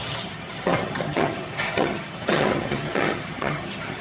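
Light knocks and clicks from handling a carbon road bike on its metal wall rack, about seven scattered sharp taps over a faint steady hiss.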